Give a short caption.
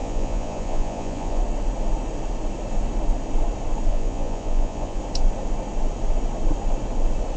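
Steady background hiss with a low mains hum, and faint scratching of a metal pointed dip-pen nib drawing ink lines on sketchbook paper.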